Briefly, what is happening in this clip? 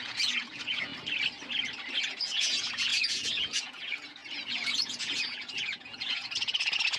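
A flock of budgerigars chattering.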